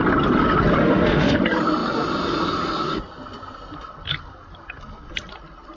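Underwater water noise on a diver's camera, rushing and bubbling for about three seconds, then cutting off abruptly. After that it is faint, with a couple of short sharp clicks.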